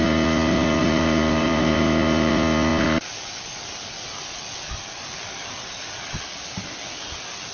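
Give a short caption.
Gravity-feed air spray gun hissing steadily as it sprays finish onto wood.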